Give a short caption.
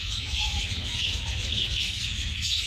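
Many small birds chirping and twittering together in a dense, continuous chorus, with occasional fainter lower calls.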